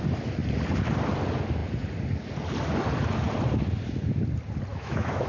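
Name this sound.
sea waves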